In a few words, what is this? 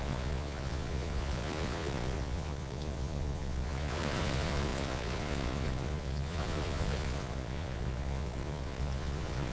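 waves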